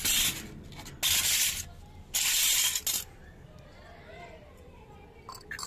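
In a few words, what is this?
toy utensils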